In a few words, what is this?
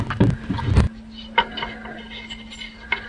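cordless drill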